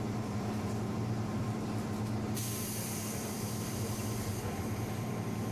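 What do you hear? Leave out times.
Interior of a 201-series electric commuter train: over the steady hum of its onboard equipment.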